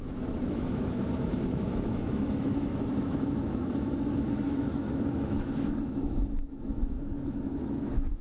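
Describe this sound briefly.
Propane burner of a ToAuto metal-melting furnace running steadily while preheating the furnace and crucible, a continuous low sound.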